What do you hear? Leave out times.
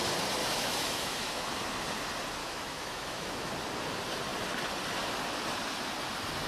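Sea waves washing onto a beach, with wind blowing across the microphone.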